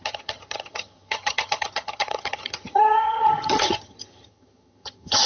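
Plastic toys clattering and clicking as hands move them quickly about, a fast run of sharp clicks. About two and a half seconds in there is a brief high wail, and near the end a loud hissing burst.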